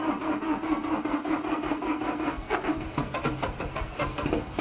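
Cold diesel tractor engine running just after catching, with fast regular firing knocks and a steady hum through the first half. It has no block heater, and the owner thinks it is due new glow plugs.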